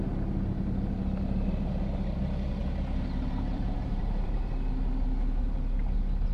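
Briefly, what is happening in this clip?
A vehicle engine idling steadily, with a few short, high chirps above it now and then.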